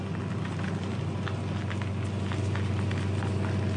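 Footsteps crunching on a gravel driveway, a scatter of short sharp crunches, over a steady low hum.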